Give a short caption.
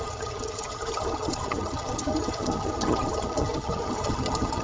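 Underwater sound picked up by a camera's microphone: a steady droning hum over constant water crackle, with a few soft low thumps.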